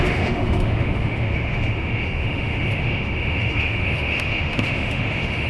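Passenger train running at speed, heard from inside the carriage: a steady low rumble under an even high hiss, with a few faint clicks.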